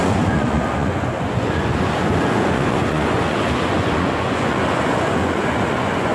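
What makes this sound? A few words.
ocean surf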